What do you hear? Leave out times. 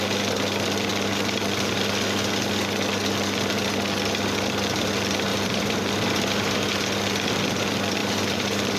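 Homemade electric wood lathe running steadily with a constant hum, while a hand chisel cuts a turning wooden spindle.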